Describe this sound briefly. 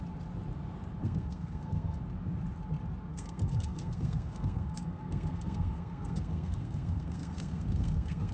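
Road and engine noise inside a car's cabin at highway speed: a steady low rumble.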